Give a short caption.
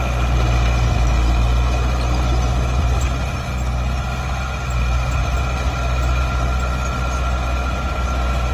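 Heavy diesel engine of earthmoving machinery running steadily.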